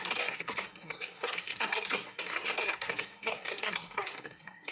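Heavy rain striking window glass and the sill: a dense, irregular clatter of sharp taps.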